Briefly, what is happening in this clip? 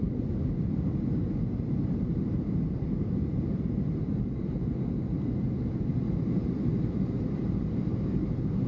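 Boeing 757-300 jetliner cabin noise on final approach: a steady roar of the engines and rushing air, heavy in the low range, with a faint high steady whine.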